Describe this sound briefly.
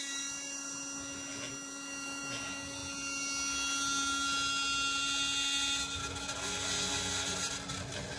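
A handheld rotary tool spins steadily as the spindle of a homemade CNC engraver while its bit cuts into a clear plastic sheet. A high cutting hiss swells and fades as the stepper motors move the table through the lettering.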